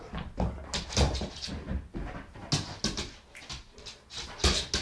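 A Doberman and a miniature schnauzer at play: irregular scrabbling and thuds of running paws and claws on a hardwood floor, mixed with dog noises.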